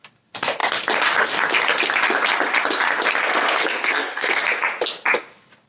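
Small audience applauding, starting about half a second in and dying away near the end.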